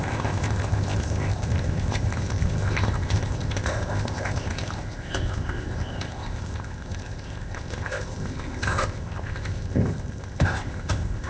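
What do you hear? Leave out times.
Mutton curry simmering in a kadai, the gravy bubbling steadily, with a few sharp knocks.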